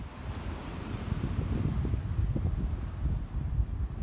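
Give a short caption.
Small waves breaking and washing across a shallow coral reef flat at low tide.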